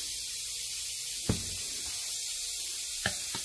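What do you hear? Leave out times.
Steady hiss of air from a powder coating gun spraying powder.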